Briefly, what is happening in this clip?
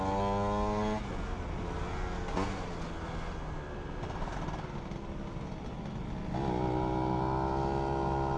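Yamaha F1ZR's two-stroke single-cylinder engine heard from the rider's seat.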